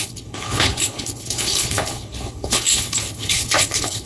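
Stiff coaxial patch lead being coiled by hand: scattered light rustles and small clicks as the cable and its metal connector knock against each other and the bench.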